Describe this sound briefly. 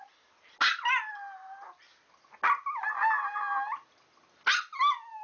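Small dog howling: a run of short howls with pauses between, each sliding down in pitch.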